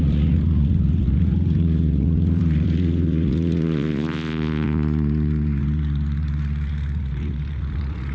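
Stinson Reliant's nine-cylinder Lycoming radial engine and propeller at take-off power as the aircraft runs past and lifts off. The loud, steady engine note drops in pitch as it goes by about halfway through, then eases a little as it climbs away.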